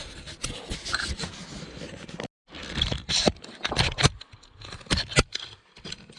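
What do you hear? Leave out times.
Camera handling noise: irregular scrapes, rubs and knocks close to the microphone as the handheld camera is swung round and turned onto its holder.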